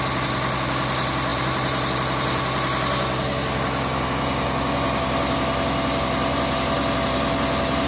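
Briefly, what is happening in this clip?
Mercedes-Benz Actros truck's diesel engine running steadily with the PTO engaged to drive the concrete pump's hydraulics.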